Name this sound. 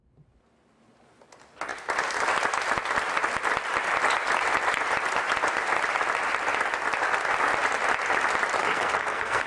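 audience applause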